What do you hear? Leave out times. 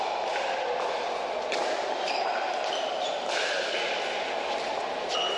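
Pickleball paddles striking a hollow plastic pickleball during a rally.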